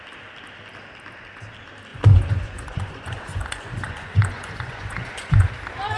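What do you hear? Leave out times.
Table tennis rally: the celluloid ball clicks sharply off the bats and the table in quick succession, with several dull thuds from the players' footwork on the court floor.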